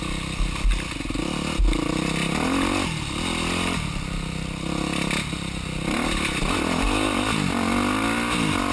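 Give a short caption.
Dirt bike engine revving up and easing off again and again under the rider's throttle, with scattered clattering knocks from the bike jolting over the rough trail.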